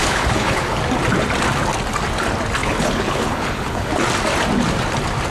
風櫃洞, Magong City - Wave
Wave, Next to the rock cave
Zoom H6 + Rode NT4